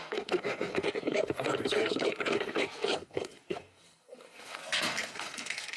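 Clothing rustling and rubbing right against the microphone as clothes are pulled off: a dense run of scuffs and scrapes for about four seconds, then a second shorter burst near the end.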